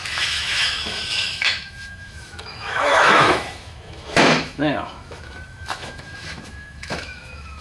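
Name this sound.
plastic pipes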